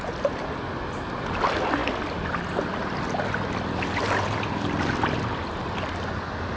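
Steady rush of flowing creek water, with a few faint light splashes.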